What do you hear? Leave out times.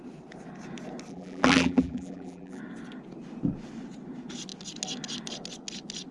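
Thin plastic bag crinkling and tearing in loud, crackly bursts as a TPMS sensor is unwrapped by hand.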